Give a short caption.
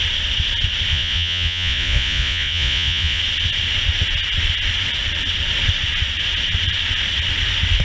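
Wind buffeting an action camera's microphone over the steady hiss of skis running fast on packed snow.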